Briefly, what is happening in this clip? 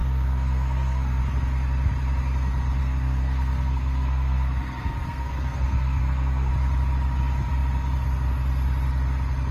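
The Cummins ISM 400 turbo-diesel engine of a Western Star crane truck runs steadily with a low drone, driving the hydraulic crane while its boom swings and lowers.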